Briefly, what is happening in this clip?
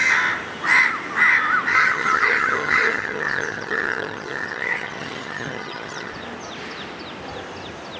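Birds calling outdoors.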